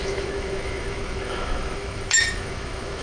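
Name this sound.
button click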